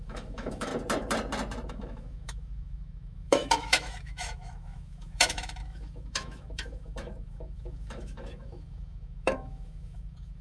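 Metal serving spoon scraping and clinking against a cooking pot and a steel plate as cooked rice is scooped out. A few sharper knocks come about three and a half, five and a half and nine and a half seconds in.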